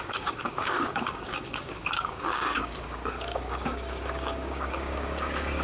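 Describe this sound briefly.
Two people eating fast: chewing, slurping rice noodles and biting crunchy roast pork, with many short crunches and clicks scattered throughout.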